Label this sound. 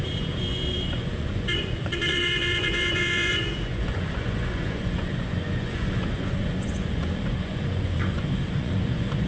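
car horn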